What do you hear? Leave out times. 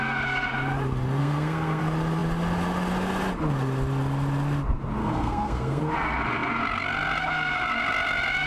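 BMW 2 Series Coupe's engine and exhaust, heard through a microphone at the exhaust, pulling hard in a drift. The revs climb.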